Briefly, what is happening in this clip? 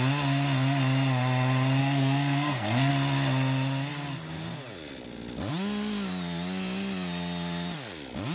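Stihl MS 460 two-stroke chainsaw cutting into a jackfruit trunk at its base.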